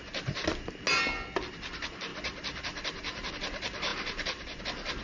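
A dog panting rapidly and steadily, with one sharp clink that rings briefly about a second in.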